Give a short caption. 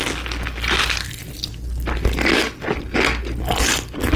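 Crunching bites and chewing of a fried, breadcrumb-coated corn dog covered in cheddar cheese sauce, the crisp crust crackling loudly in close-up in several clusters of bites.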